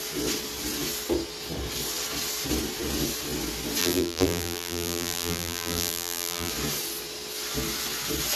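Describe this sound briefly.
Vacuum cleaner running, its hose and metal wand sucking up hair from a bathtub, with frequent short knocks of the wand against the tub.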